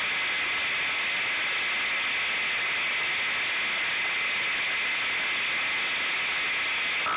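Unimog 404 S trial truck's engine and drivetrain heard from inside the cab while crawling slowly over rough ground. It comes through as a steady, loud, hissing roar, heavily distorted by the overloaded onboard microphone. A brief high tone sounds near the end.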